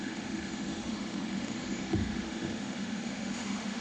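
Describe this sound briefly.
Sandblast cabinet running: the blast gun hisses steadily as it throws abrasive (roofing-shingle granules) against a rusty steel Mustang spindle.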